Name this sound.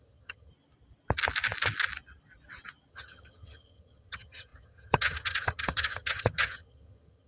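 phone typing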